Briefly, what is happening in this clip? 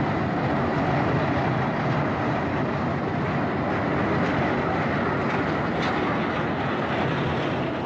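Steady, loud din of a funfair: ride machinery running, mixed with crowd voices.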